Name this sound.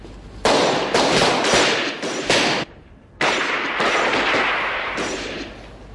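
gunfire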